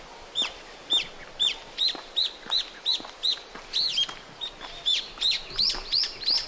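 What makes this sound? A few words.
bird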